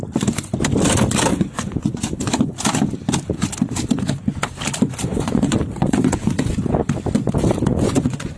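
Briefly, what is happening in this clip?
Dense, irregular knocking and slapping of a freshly caught goldlined seabream being worked out of the net and flapping on the boat's deck.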